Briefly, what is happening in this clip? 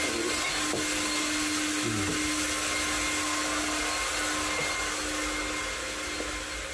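Steady machine whir and hiss with a held hum tone: the background drone of a supermarket's machinery.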